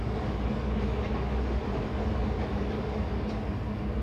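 A steady low hum and rumble, unchanging throughout, with a held low tone under it.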